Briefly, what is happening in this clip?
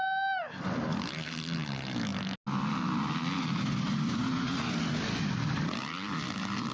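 Motocross dirt bike engines running and revving hard as riders race around the track, the pitch rising and falling with the throttle.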